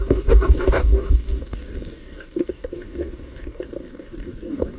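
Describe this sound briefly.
Muffled underwater water noise heard through an action camera's waterproof housing.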